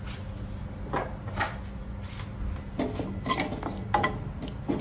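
A metal cooking utensil clinks and scrapes against a pan in scattered strokes as chicken bones are stirred while they brown, over a low steady hum.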